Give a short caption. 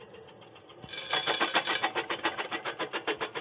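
Motor-driven glass-crushing machine running and pounding broken glass toward powder.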